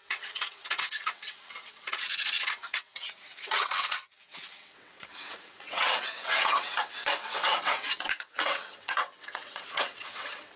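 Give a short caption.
Workshop handling noise: irregular clicks, scrapes and clatter of metal and wooden parts being moved, fitted and fastened by hand.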